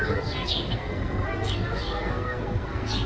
Ramenskoye - A nice day.
Childrens play, Sparrows chirp, Wind noise.